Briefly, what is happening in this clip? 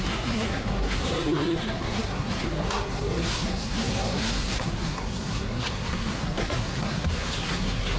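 Steady hissing background noise at a food stall, with scattered light clicks and a few brief, faint voices behind it.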